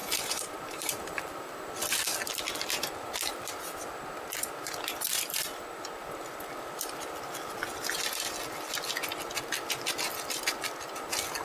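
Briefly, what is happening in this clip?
Cardboard snack box and small plastic cookie packets handled and torn open: irregular sharp crinkles and crackles.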